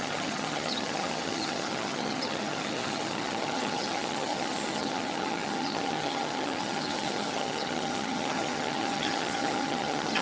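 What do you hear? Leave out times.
Steady industrial din of a lake freighter unloading cargo at a dock.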